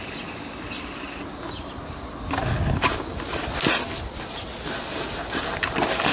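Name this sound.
footsteps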